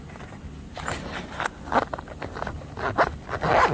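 Zipper on a soft fabric tool pouch being pulled in several short, scratchy strokes, with rustling as the pouch is handled; loudest near the end.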